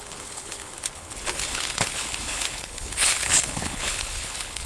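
Meat skewers and scallops crackling and sizzling over a charcoal grill, with scattered sharp pops and clicks. The crackling gets denser and louder a little past three seconds in.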